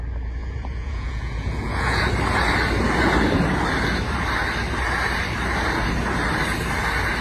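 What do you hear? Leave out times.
A train passes over a level crossing, heard from inside a car waiting at the barriers. Over the car's steady low hum.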